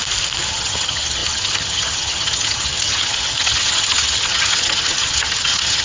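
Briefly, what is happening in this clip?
Onions, potatoes and carrots frying in a pan over a small wood-burning stove: a steady sizzle with many scattered pops and clicks.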